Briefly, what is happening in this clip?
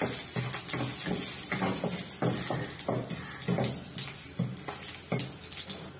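Wooden spatula stirring dried chilies in a wok.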